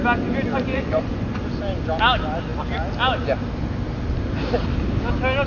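Players shouting across a soccer field in short calls every second or so, heard at a distance over a steady rumble of wind on the microphone.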